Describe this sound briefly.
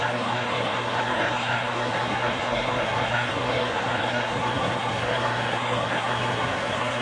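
Metal lathe running steadily while turning a 4140 steel bar down to a valve stem. It is an even mechanical hum with several steady tones held throughout, over the noise of the cut.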